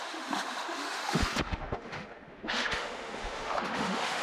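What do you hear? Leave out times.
Water rushing at a stream crossing, with scattered knocks and rattles.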